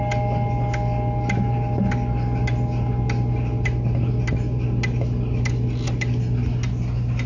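Howard Miller 'Jennison' wall clock's mechanical movement ticking steadily, about three ticks a second. In the first second and a half a few clear tones fade out, the last ring of the chime, and a single knock sounds about two seconds in.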